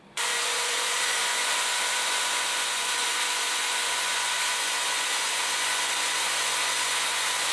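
A few light knocks as the phone is set on the scale. Just under half a second in, an electric drill starts and runs at steady full speed, its bit grinding into the Ulefone Metal smartphone's glass screen and metal body, with a steady motor whine over the grinding noise.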